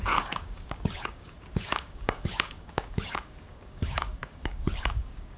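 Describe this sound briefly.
Handling noise: scattered clicks and scrapes as the air rifle's brass fittings and parts are handled.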